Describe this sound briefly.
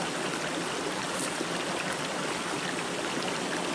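A small forest stream flowing steadily over rocks, an even rush of running water.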